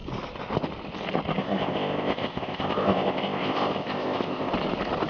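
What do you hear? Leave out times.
Mountain bike rolling down a rough trail, its tyres crunching over gravel and rocks with a steady clatter of small knocks from the bike.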